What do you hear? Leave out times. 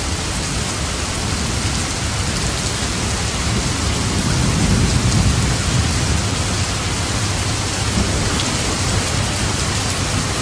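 Steady rain with thunder.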